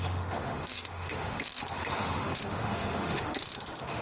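Ratchet wrench clicking in short irregular runs as an 8 mm hex bit on a long extension backs a banjo bolt out of the transmission cooler line, with small metal tool clinks, over a low steady hum.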